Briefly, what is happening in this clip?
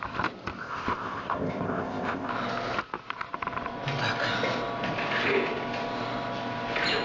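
Rustling and irregular clicks from a hand-held camera being moved and handled close to the body.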